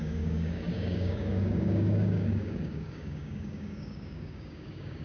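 Heavy diesel vehicle driving past, its engine loudest a little after one and a half seconds in and then fading away. A thin high whine rises and then falls in pitch as it passes.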